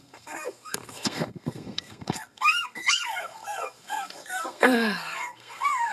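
A litter of three-week-old cavachon puppies crying: many short, high calls that rise and fall, often several at once.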